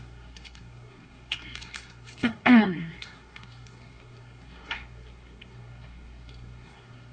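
Boiled shrimp being peeled by hand, with a few sharp clicks and crackles of shell close to the microphone. A short vocal sound falling in pitch, like a hum or a throat clear, comes a little under two and a half seconds in and is the loudest moment. A faint steady electrical hum runs underneath.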